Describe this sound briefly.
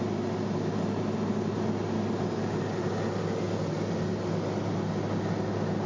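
Steady drone of a Cessna Silver Eagle's Rolls-Royce 250 turboprop engine heard inside the pressurized cabin.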